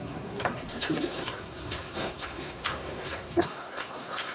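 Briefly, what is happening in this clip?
Straw bedding rustling and crackling as a Mangalica sow and her few-day-old piglets shift about in it.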